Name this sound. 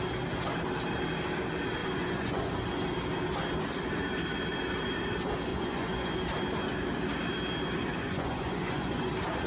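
bag-making machine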